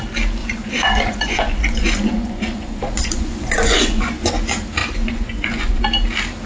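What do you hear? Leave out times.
Spoon knocking and scraping against a glass bowl, with crunchy chewing of frosted corn flakes in milk.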